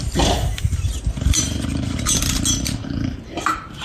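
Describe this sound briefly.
Plastic protective cap and strap being cut and worked off the top stem of a new shock absorber with a small blade.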